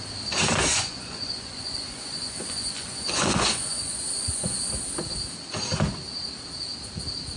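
Cordless drill-driver run in three short bursts, about a second, three and a half and six seconds in, trying to back out a screw that is stuck in an old window frame. A steady high chirring of insects underlies it.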